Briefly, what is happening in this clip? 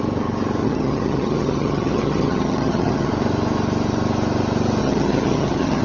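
Castle Garden ride-on lawn mower engine running steadily while the mower is driven along.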